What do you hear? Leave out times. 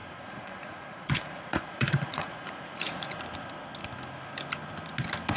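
Typing on a computer keyboard: sharp keystrokes in short, irregular bursts with pauses between them.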